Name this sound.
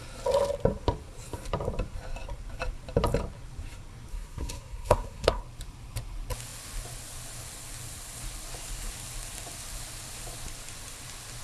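knife chopping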